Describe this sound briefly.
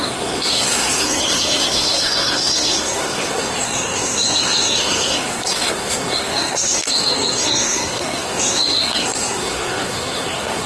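Several songbirds singing and calling: many short high chirps, slurred notes and quick trills overlapping.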